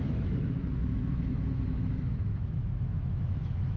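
Motorcycle engines running at low revs inside a covered parking garage, among them the onboard Aprilia Dorsoduro 750's V-twin, giving a steady low rumble as the bikes pull in and stop.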